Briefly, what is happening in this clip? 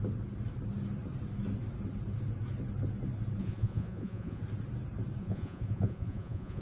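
Dry-erase marker writing on a whiteboard: a run of short, faint strokes over a steady low hum.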